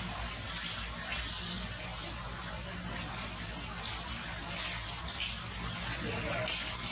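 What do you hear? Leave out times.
Steady, high-pitched insect chorus of crickets or cicadas droning without a break, with a few faint ticks over it.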